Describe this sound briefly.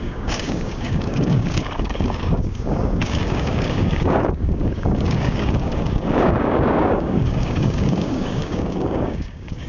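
Wind rushing over an action camera's microphone on a downhill mountain bike descending a dirt trail, with tyre noise and frequent knocks and rattles from the bike over the rough ground.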